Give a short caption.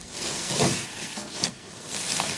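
Irregular rustling and scraping with several sharp knocks as a barn is searched by hand: straw, crates and a wooden barrel being handled and shifted.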